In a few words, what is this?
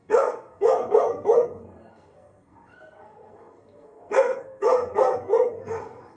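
dog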